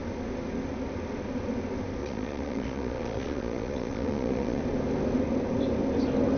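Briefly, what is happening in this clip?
Interior of an electric commuter train running at speed.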